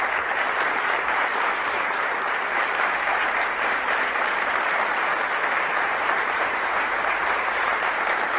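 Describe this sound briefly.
Audience applauding, a dense, steady round of clapping that holds without letting up for the whole half minute.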